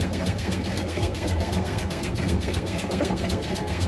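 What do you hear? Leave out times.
Homemade two-cylinder steam engine, its cylinders made from motorcycle shock absorbers, running steadily on steam.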